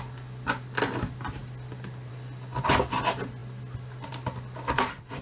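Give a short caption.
Chef's knife slicing carrots into sticks on a cutting board: a string of sharp knocks as the blade meets the board, irregular.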